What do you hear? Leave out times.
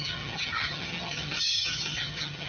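Freight wagons carrying shipping containers rolling past at close range: a steady, loud rumble of steel wheels on rail, with repeated clicks and clatter as the wheels run over the track.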